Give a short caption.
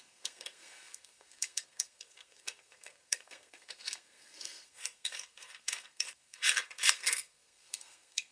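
Socket ratchet clicking and steel tools clinking as a spanner-and-ratchet rivet nut tool is turned to set M5 rivet nuts into a bike frame. The clicking comes in bursts with pauses between.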